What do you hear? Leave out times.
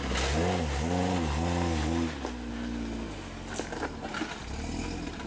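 Geo Tracker 4x4's engine revving hard in repeated bursts, pitch rising and falling as it claws up a muddy hill climb, with a few clunks from the chassis.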